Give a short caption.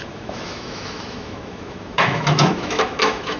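Metal carrying case of a Homelite circular saw being handled. A few light clicks and taps come first.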